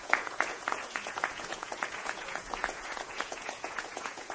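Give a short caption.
Applause from a roomful of people.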